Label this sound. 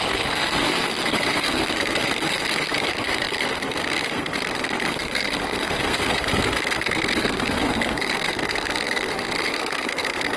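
wind noise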